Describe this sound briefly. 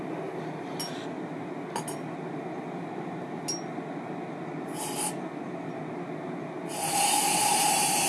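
Light clicks and clinks of small parts being handled during work on a baitcasting reel.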